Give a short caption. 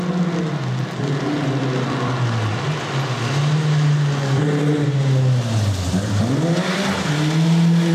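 Rally car engine revving hard, its pitch climbing and dropping again and again as the driver accelerates, shifts and lifts.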